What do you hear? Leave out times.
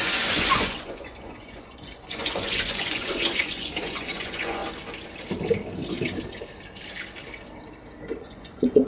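A few clinks of dishes and utensils.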